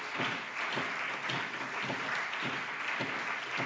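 Applause from the members of a parliament chamber: many people clapping steadily.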